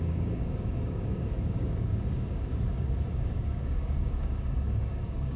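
Steady low rumble of a car being driven, heard from inside the cabin: engine and tyre road noise.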